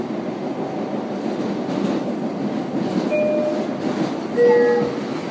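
Steady rumble and rattle of a moving passenger train, heard from inside the car. Two short high tones break through, the louder one about three-quarters of the way in.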